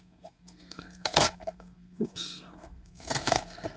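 Hands handling cardboard booster boxes and foil-wrapped trading card packs: scattered light taps, scrapes and crinkles, the loudest about one and a half seconds in.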